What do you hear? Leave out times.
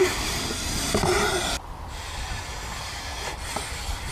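BMX bike tyres rolling over a concrete skatepark, with wind noise on the action-camera microphone and a few sharp knocks from the bike.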